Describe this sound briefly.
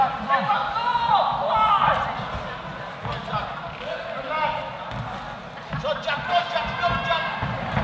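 Boxing bout crowd and corners shouting over one another without a break, with repeated dull thuds of gloved punches landing and feet on the ring canvas.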